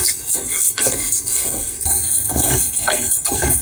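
Wooden spatula stirring dry rice and split lentils in an aluminium pressure cooker as they dry-roast without oil: a dry rustle and scrape of grains against the metal, with irregular knocks of the spatula on the pot.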